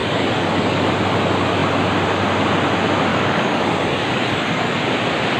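Steady, even rushing of flowing water over rock, with no change in level throughout.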